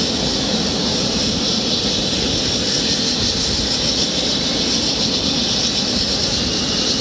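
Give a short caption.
Convair 580's Allison turboprop engines running on the ground.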